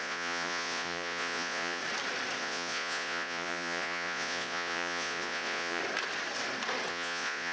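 Steady clatter of Stiga table hockey in play: the rods rattling and clicking as they are pushed and twisted and the puck knocking about, many small clicks over a continuous din from the other tables in the hall.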